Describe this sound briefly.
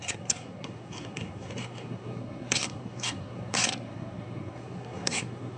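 Automatic hot stamping machine running.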